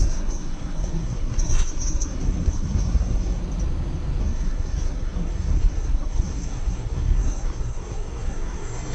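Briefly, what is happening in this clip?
Cabin noise inside an Optare Solo M950 single-deck bus: steady engine and road rumble.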